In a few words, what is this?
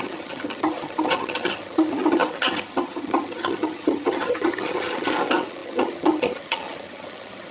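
metal file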